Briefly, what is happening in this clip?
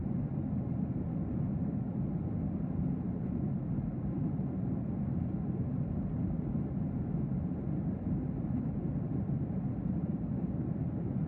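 Steady cabin noise inside a Boeing 737-800 in flight: the even, low rush of airflow and its CFM56-7B engines, heard from a window seat over the wing, holding constant throughout.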